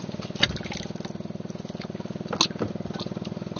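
A small engine running steadily at an even, fast-pulsing idle, with a scattering of sharp clicks and knocks from handling fishing gear on the boat.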